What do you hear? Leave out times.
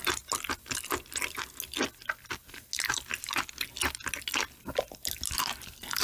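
Close-miked chewing of raw shrimp sashimi with flying fish roe.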